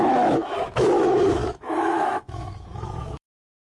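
A tiger roaring in about four loud strokes, the last one softer. It cuts off suddenly.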